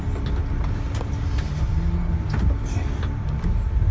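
Temsa Safir coach's diesel engine running with a steady low rumble as the bus drives away at low speed, heard from inside the cabin near the front, with a few light clicks.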